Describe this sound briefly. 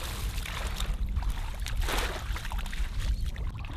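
Water splashing and sloshing as brush-park branches and a fishing net are hauled through shallow water, with irregular splashes.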